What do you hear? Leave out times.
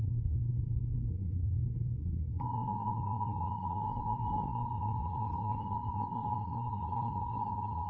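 Emergency broadcast warning signal over a low radio hum.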